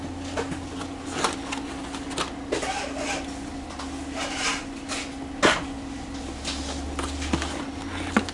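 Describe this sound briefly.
A cardboard plastic-model kit box being handled and turned over on a cutting mat: scattered rubs, taps and light knocks of card, over a steady low hum.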